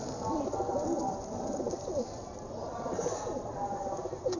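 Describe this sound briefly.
Several domestic pigeons cooing, their low coos overlapping throughout.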